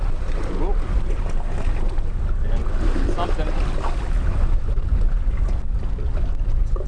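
Wind buffeting the microphone on an open boat at sea: a loud, steady low rumble, with faint snatches of voices under it.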